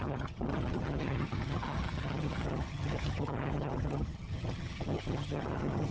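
Mountain bike riding fast down a dirt singletrack: heavy wind buffeting the microphone over the low rumble of tyres on the trail, with frequent short knocks and rattles from the bumps.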